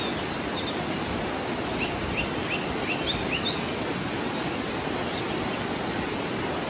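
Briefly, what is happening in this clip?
Steady rush of a waterfall and fast rocky mountain river.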